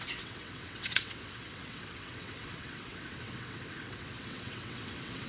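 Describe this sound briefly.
Umarex Smith & Wesson Model 29 CO2 air revolver firing one H&N Match Green pellet.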